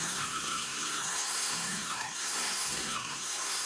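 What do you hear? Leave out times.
Hitachi D-10VC 3/8-inch corded drill (350 W, 1800 rpm) boring a 3/4-inch installer's bit into a block of wood.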